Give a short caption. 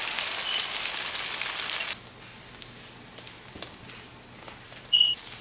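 Egg frying in hot oil in a non-stick pan.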